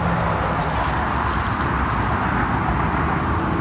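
Steady roar of road traffic, an even wash of noise with no breaks.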